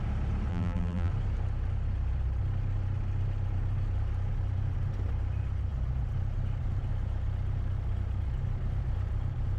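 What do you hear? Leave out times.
Cessna 172SP's four-cylinder fuel-injected Lycoming IO-360 engine just started, running steadily at idle, heard from inside the cockpit.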